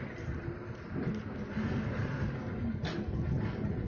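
Low, steady rumble of a docked ferry's engines running, with a single sharp click about two and a half seconds in.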